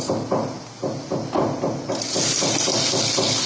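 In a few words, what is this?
frying onions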